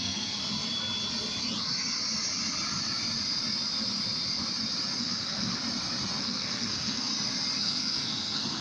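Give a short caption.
Helicopter turbine engine running on the ground.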